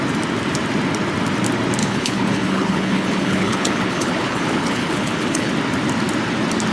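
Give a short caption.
Steady rain falling on wet asphalt: a continuous hiss with scattered sharp ticks of drops.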